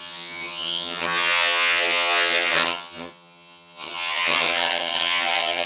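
Arrma Big Rock 3S RC monster truck's brushless electric motor whining up under throttle, with a rising whine about half a second in. Two loud runs of drivetrain and motor noise follow, broken by a short lull about two and a half seconds in.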